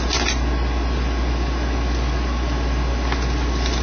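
A steady low hum with a faint hiss throughout, with brief crisp rustles of a paper manual being unfolded and handled just after the start and again about three seconds in.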